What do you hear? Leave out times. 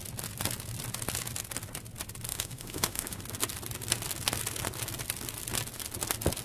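Bonfire of dry twigs and brushwood crackling and popping densely and without pause, over a steady hiss.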